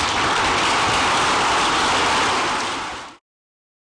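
Audience applause, a dense even clatter of clapping that fades and is cut off to silence about three seconds in.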